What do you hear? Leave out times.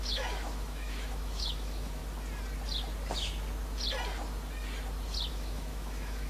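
A small bird chirping over and over, short high falling chirps in quick runs, over a steady low hum.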